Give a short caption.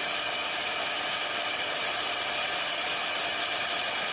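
CNC router spindle running steadily with a small end mill cutting through acrylic sheet.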